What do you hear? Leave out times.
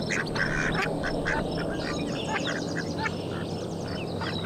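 A flock of domestic ducks quacking and chattering in rapid, overlapping calls.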